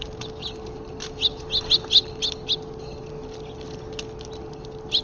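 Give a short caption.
House sparrows chirping in short, scattered calls, some in quick runs of several, over a steady low hum.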